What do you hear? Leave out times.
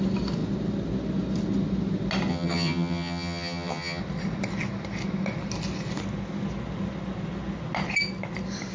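Silicone spatula scraping wet slate pencil paste around a glass bowl, with scattered sharp clinks and knocks against the glass.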